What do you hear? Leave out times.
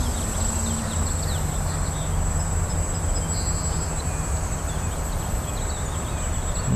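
Small electric quadcopter's motors and propellers buzzing as it takes off and flies.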